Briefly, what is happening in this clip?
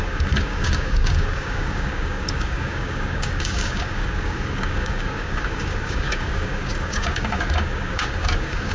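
Small clicks, taps and rattles of a screwdriver, screws and plastic housing parts being handled as a portable suction aspirator is taken apart. A steady low hum runs underneath.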